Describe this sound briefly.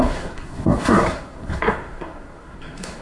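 A few sharp knocks and clatters of household objects being handled in a small room.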